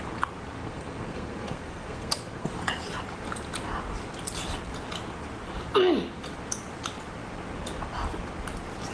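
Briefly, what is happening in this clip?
Close-up eating sounds of a whole boiled octopus being bitten, torn apart by hand and chewed: scattered wet clicks and smacks over a steady hiss.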